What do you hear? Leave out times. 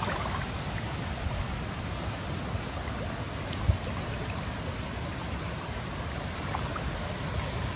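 Water splashing and lapping.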